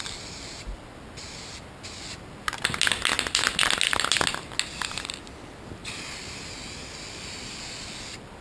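A rapid, irregular run of sharp clicks and rattles lasting under two seconds, starting about two and a half seconds in, over quiet room tone.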